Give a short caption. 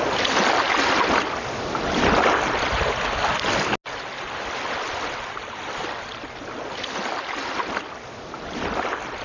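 Small waves washing over a rocky shore.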